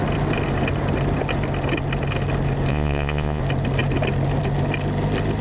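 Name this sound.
microlight engine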